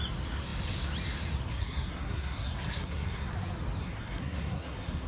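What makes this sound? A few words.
birds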